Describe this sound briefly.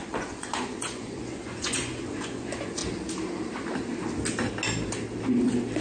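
Spoon and fork clinking and scraping against ceramic bowls and plates while eating, as scattered light clicks.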